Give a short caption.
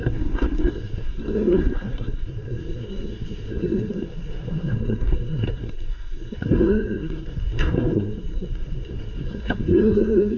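Muffled underwater noise picked up by a camera in the water.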